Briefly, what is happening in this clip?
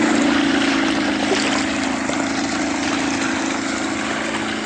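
Radio-controlled fiberglass model boat's electric motor whining steadily as the boat runs across the water, with the hull splashing and hissing through the wake.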